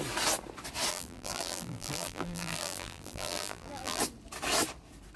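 Repeated rasping strokes in a steady rhythm, a little under two a second.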